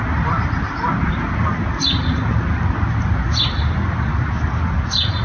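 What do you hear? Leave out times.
Birds calling.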